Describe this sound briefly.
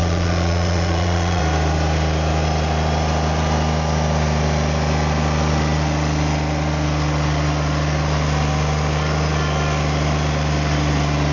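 Kubota BX25D compact tractor's three-cylinder diesel engine running steadily as the tractor drives.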